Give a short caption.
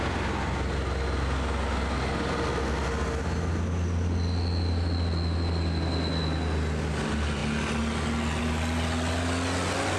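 Diesel farm tractors, among them John Deeres, driving past one after another at road speed. Their engines run loudly and without a break, the engine note shifting in pitch as each tractor goes by.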